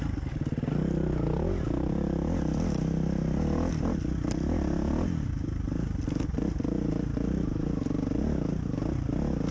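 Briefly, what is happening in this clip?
Husqvarna FE350's four-stroke single-cylinder engine running hard, revs rising and falling as the enduro bike is ridden over rough ground, with repeated sharp clatters and scrapes throughout.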